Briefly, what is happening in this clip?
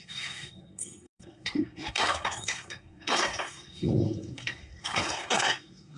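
Repeated sharp metallic clinks and clanks as thin steel wire rods are handled and one is bent into a right angle in a rusty steel lever-and-pin bending jig. There are a few stretches of lower, rougher noise.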